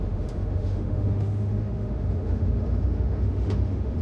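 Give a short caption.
Inter-city bus engine and road noise heard from inside the cabin.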